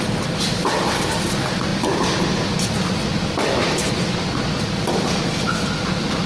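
Tennis balls struck back and forth in a racquet rally on an indoor court: four sharp pops about a second and a half apart, over a steady low hum.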